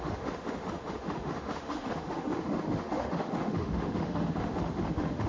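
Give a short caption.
Indian Railways Chennai Mail express running, heard from an open coach door: the wheels clatter over the rails in a dense, steady rattle under the running noise.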